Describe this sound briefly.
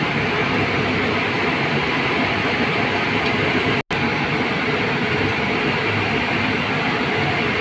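Steady, loud rail machinery noise, an even rushing hum with no distinct strokes or rhythm.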